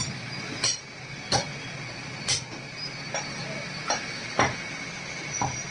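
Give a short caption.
Heavy butcher's cleaver chopping mutton and bone on a thick wooden chopping block: about ten sharp chops at irregular intervals, over a steady background hum.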